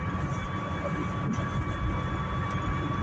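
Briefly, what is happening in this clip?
Inside a moving 2008 Dodge Caliber.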